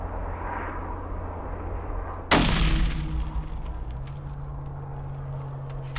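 Hunting rifle fired once about two seconds in, a loud sharp crack with a trailing echo. A few sharp clicks follow near the end.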